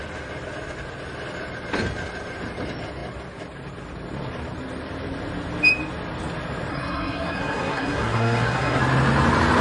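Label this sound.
railcar engine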